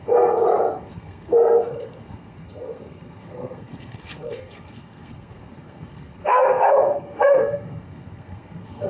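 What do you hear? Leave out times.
A dog barking.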